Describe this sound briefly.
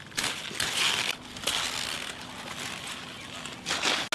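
A kitchen knife cutting through the crisp stems of bok choy at the root: a sharp snap with each cut, about six in all, with leaves rustling between them.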